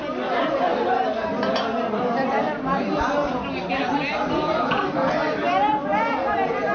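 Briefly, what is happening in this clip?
Several people talking over one another in a lively mix of voices, with a few light clinks of dishes.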